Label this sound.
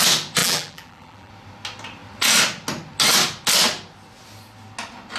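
impact driver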